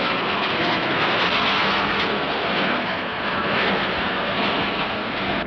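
Steady rumbling noise of a tram running through city street traffic. Near the end it shifts abruptly to a louder, deeper rumble.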